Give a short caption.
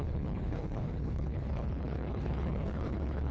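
Yamaha XVS1300's V-twin engine running steadily while riding on the road, loud, with wind rushing over the microphone.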